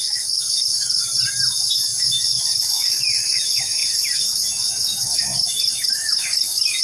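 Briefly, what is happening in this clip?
Steady, high-pitched insect chorus with an even, rapid pulse, while several birds chirp and whistle in short, rising and falling calls throughout.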